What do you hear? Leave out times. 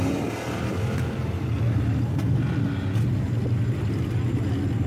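Lifted pickup mud truck's engine working hard as the truck wades through deep water.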